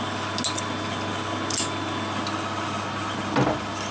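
Small brass wire brush scrubbing inside a lathe tailstock's Morse taper bore, metal rattling against metal with a couple of light clicks and a louder knock about three and a half seconds in, over a steady low hum.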